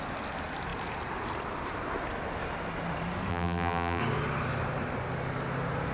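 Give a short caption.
48 Special outboard motor running with its cowling off, now running well after repairs.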